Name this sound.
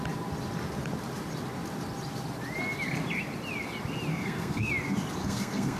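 bird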